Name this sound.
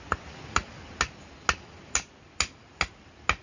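hammering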